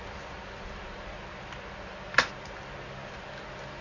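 A single sharp click of a small hard object about two and a half seconds in, against a faint steady room hum.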